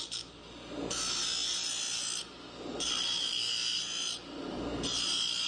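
Bench grinder grinding metal: a metal part is pressed against the spinning wheel four times, each pass lasting about a second. Between passes the grinder keeps running more quietly.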